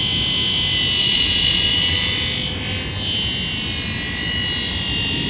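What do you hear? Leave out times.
Helimax Blackhawk radio-controlled model helicopter flying overhead: a high-pitched, steady whine from its motor and rotors whose pitch dips and rises a few times as it passes and changes speed.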